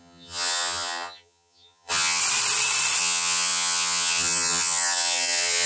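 Electric drill triggered briefly for under a second, then, after a short pause, run steadily with a high whine from about two seconds in, drilling into a polycarbonate plastic fan blade.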